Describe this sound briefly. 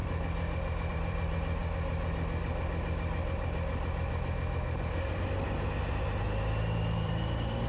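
Caterpillar C15 diesel of a Peterbilt 379 semi truck running steadily at low revs, with a thin high whine over the engine note.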